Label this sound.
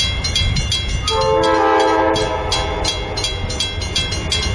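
train horn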